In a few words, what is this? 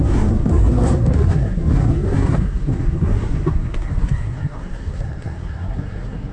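pickup truck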